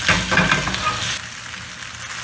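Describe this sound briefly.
Thin potato slices sizzling in oil in a non-stick frying pan.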